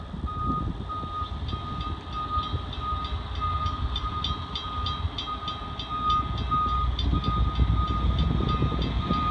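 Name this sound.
crossing bell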